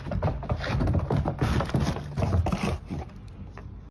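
Golden retriever puppy's paws knocking and scrabbling on wooden deck boards as it runs, many quick knocks for about three seconds, then quieter.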